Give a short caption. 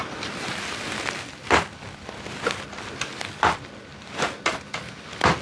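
Handling noises while packing a container: a soft rustle.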